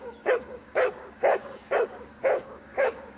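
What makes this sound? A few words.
dog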